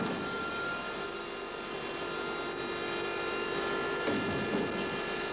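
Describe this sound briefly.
Jet aircraft engine running.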